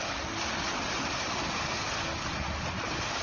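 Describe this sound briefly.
Wind buffeting the microphone over the steady rush of water along the hull of a sailboat under sail.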